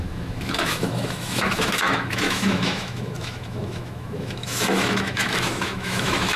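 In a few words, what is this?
paper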